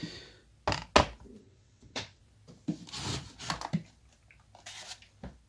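Hands setting clear plastic boxes and a bottle down on a wooden model bridge deck to weigh it down. A few sharp knocks and taps, the loudest about half a second in, with rustling and rubbing between them.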